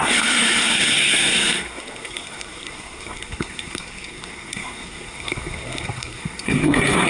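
Scuba diver's exhaled breath bubbling from the regulator, recorded underwater: a loud bubbling rush that eases and stops about a second in. A quiet stretch with scattered faint clicks follows, and the next exhalation starts near the end.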